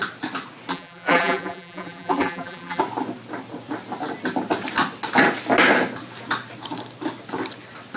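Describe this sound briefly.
Plastic Beyblade spinning tops clattering and knocking as they are picked up and handled.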